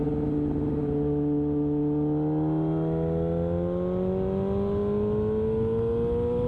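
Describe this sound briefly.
Onboard sound of a Yamaha R6's four-cylinder engine at track speed. Its pitch climbs and falls smoothly as the rider works the throttle.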